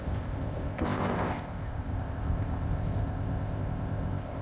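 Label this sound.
BMX bike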